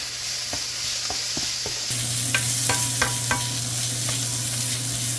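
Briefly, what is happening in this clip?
Diced ham and vegetables sizzling in a nonstick wok while a wooden spatula stirs and scrapes them, with frequent light taps of utensils on the pan.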